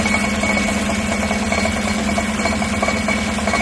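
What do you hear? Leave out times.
2016 Chevy Tahoe's 5.3-litre V8 idling steadily, heard from under the truck, with a light rattle underneath. The rattle turns out to be the inside of the driver-side catalytic converter crumbling apart.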